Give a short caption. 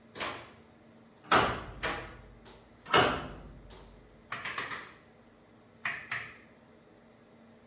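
Electric locomotive's switchgear clacking in its equipment cabinets: sharp metallic clacks, some single and some in quick clusters of two or three, each ringing briefly in the enclosed machine room.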